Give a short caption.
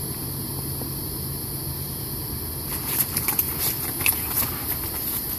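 Steady low hum of an inflatable bounce house's electric blower.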